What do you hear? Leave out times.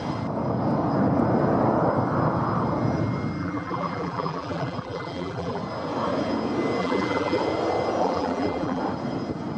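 Lockheed Super Constellation's four Wright R-3350 turbo-compound radial piston engines running as the airliner flies its final approach, gear down.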